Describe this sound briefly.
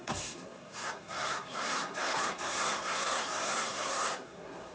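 Carbide cutter of a Sunnen VGS-20 valve seat machine cutting an exhaust valve seat in a panhead cylinder head: a scraping rasp of the cutter on the seat, in several passes with short pauses between them and a few sharp clicks early on, over a faint steady machine hum.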